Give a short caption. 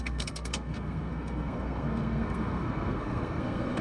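Metal clicks and knocks of a hand wrench on the flywheel bolts of a Ford Focus ST, as the bolts are worked loose.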